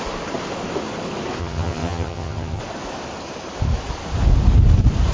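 Rushing of rough sea water along the hull of a sailing trimaran under way, with wind buffeting the microphone in heavy gusts near the start and again from about three and a half seconds in.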